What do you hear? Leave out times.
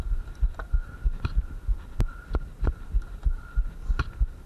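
Mountain bike jolting over a bumpy grass track, heard through a handlebar-mounted camera: rapid, irregular low thumps, with a few sharp clicks and rattles from the bike.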